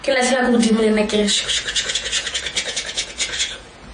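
A woman's voice briefly, then a stainless steel cocktail shaker shaken hard for about two seconds, its metal parts rattling fast.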